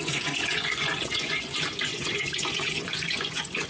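Liquid trickling and splashing from a cloth bag of wet ground paste into an aluminium bowl, a steady stream as the water is strained out.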